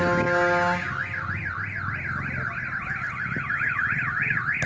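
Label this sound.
car alarm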